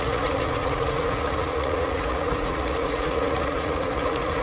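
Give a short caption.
Electric deep-suction well pump running steadily with a motor hum, pumping water to flush soap out of the newly fitted pipe.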